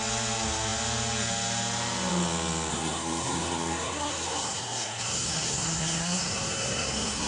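Gasoline chainsaw cutting into the trunk of a large elm, its engine running under load, its pitch sagging about four and a half seconds in and picking up again.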